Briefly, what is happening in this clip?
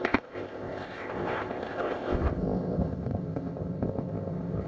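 Skateboard wheels rolling on rough asphalt.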